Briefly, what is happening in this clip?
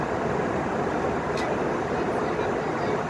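Steady cabin noise inside an Airbus A320 on its approach: an even rush of airflow with engine hum.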